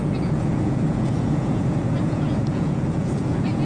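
Airliner cabin noise: a steady, loud, low drone of the engines and airflow.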